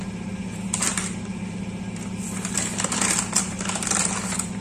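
A spoon scraping and rustling in a container of flour as a spoonful is scooped out: a short scratchy burst about a second in, then several more in the middle, over a steady low hum.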